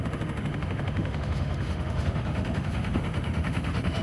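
Engine of a small homemade three-wheeled farm tractor with steel cage wheels running steadily as it drives along, with a fast, even firing beat.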